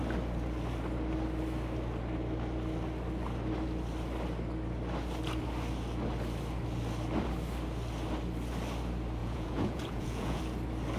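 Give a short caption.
A small boat's motor running steadily, with water rushing and splashing along the hull and wind buffeting the microphone. A few brief light knocks come through now and then.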